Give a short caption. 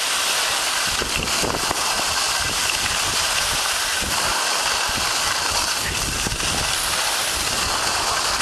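Steady rushing noise of wind on the microphone and skis sliding over groomed snow while skiing downhill.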